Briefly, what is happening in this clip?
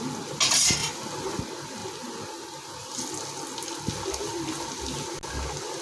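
Lotus-stem and potato kababs deep-frying in hot oil in an iron kadhai, with a steady bubbling sizzle.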